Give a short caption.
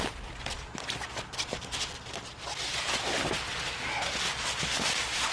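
A person climbing into a hammock with the camera in hand: rustling and handling noise, broken by several sharp clicks and knocks.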